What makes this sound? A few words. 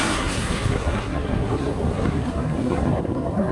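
wind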